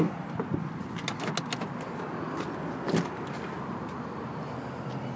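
A pickup truck's door being handled: a few sharp clicks and knocks from its latch and panel, the loudest about three seconds in.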